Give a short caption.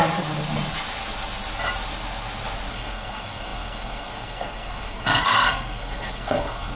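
Chilli chicken sizzling steadily in a wok.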